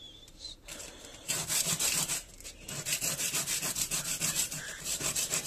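A hardened tofu blade being sharpened by rubbing it back and forth on fine sandpaper: rapid, even scraping strokes that start about one and a half seconds in, pause briefly, then carry on.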